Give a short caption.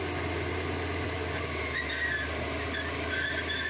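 Shantui SD16E crawler bulldozer's diesel engine running with a steady low drone, with short high squeaks and squeals coming and going from the steel tracks as the machine crawls over loose gravel.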